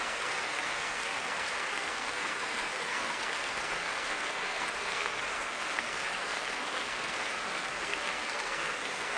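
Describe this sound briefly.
A large concert audience applauding steadily, a dense, even clatter of many hands.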